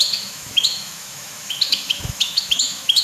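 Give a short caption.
European goldfinch giving short, sharp, twittering call notes in irregular clusters.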